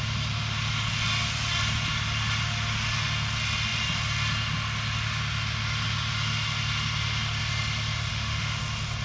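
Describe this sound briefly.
A vehicle engine running at a steady speed with a constant low note.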